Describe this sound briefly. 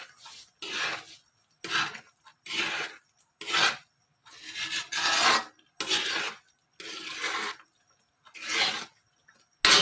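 A metal ladle scraping and rubbing on the bottom of an aluminium pan as thick chocolate rice porridge is stirred.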